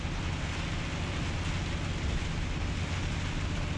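Steady noise inside a truck cab at motorway speed in heavy rain: the truck's engine drone under the hiss of tyres on the wet road and rain on the windscreen.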